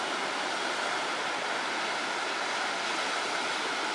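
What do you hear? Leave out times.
Rough sea surf breaking in a spring storm, mixed with strong wind on the microphone: a steady rushing noise.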